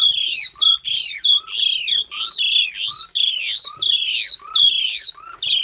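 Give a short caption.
Asian pied starlings calling.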